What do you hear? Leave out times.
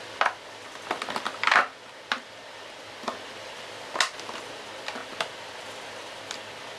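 Makeup bottles and tubes (primers and setting sprays) being set down one by one in a vanity drawer: irregular light clicks and taps of plastic and glass on the drawer, over a steady hiss.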